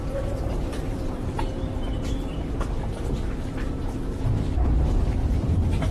Plänterwald, Berlin - cement factory, river Spree ambience
Sunday afternoon in Spring, under a group of trees at he banks of river Spree, gentle waves, sounds of the cement factory opposite, pedestrians, people on boats
(Sony PCM D50, DPA 4060)
Berlin, Deutschland